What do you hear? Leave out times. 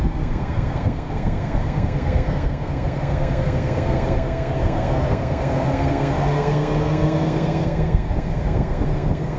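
A Suzuki Bandit 600 N's inline-four engine running at a steady cruise, heard onboard with wind noise.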